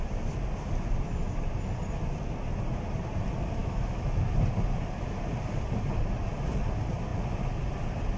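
Steady low rumble of a car driving along a city road, heard from inside the cabin: engine and tyre noise.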